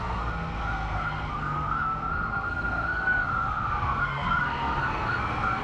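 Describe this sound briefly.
Emergency vehicle siren going, switching between a slow rising-and-falling wail and a rapid yelp, over a low city traffic rumble.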